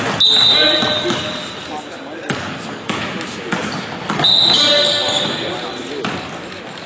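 Basketball dribbled on a hardwood gym floor, bounces ringing through a large hall, with sneakers squealing on the court three times, each squeal about a second long and the loudest sound.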